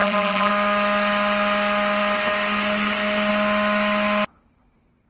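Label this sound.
electric fan motor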